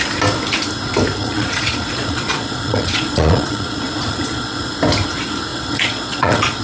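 Wooden spoon stirring chicken pieces in watery broth in a pot, the liquid sloshing, with a few short knocks of the spoon against the pot, the clearest about halfway through and near the end.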